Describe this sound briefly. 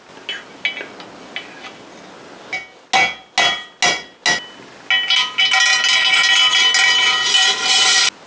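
Hand metalwork at a bench vice.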